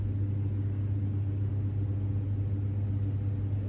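Steady low machine hum with a few fainter overtones above it, holding an even level throughout.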